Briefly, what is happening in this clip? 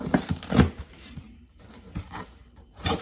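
Parcel packaging being torn open and handled: irregular rips and crinkling of paper or plastic wrap.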